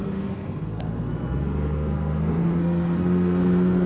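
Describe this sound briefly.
Jet ski engine running under way.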